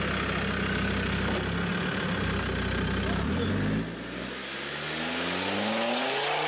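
Land Rover engine running steadily at low revs, then about three and a half seconds in it revs up, the pitch climbing steadily.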